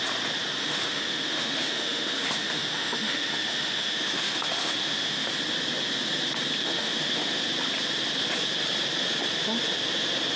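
Steady high-pitched buzz of insects in the surrounding trees, an unbroken drone with a few faint clicks every couple of seconds.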